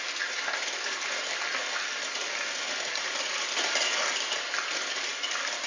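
KitchenAid electric hand mixer running steadily, its wire beaters whirring through thick banana-muffin batter as eggs are beaten in.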